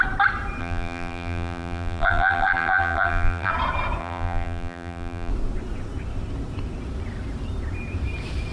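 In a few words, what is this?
turkey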